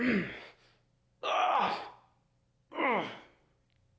Sound effects > Human sounds and actions
Henchman #2 Fight Vocalizations
combat, enemy, fighting, gasp, goon, Henchman, punch, thug